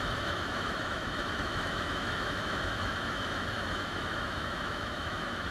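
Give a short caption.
Steady wind rush and engine noise from a 2013 Triumph Rocket 3 Touring, a 2.3-litre inline-triple cruiser, running at road speed, picked up by a camera mounted on the bike.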